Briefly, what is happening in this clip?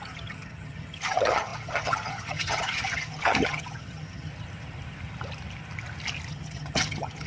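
Shallow muddy water splashing and sloshing in irregular bursts as a plastic basket is scooped and dragged through it.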